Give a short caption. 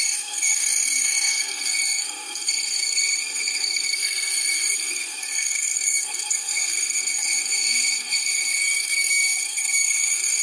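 Bandsaw running and cutting a wooden instrument back to shape as the board is fed through the blade, with a steady high whine.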